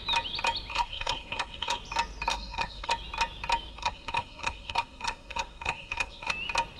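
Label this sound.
clock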